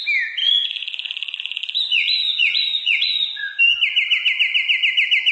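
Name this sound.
wren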